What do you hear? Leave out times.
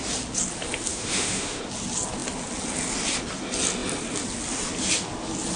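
Fingers working cleanser through a man's beard and over his skin: a soft, continuous rubbing and rustling of hands in beard hair, full of tiny crackles.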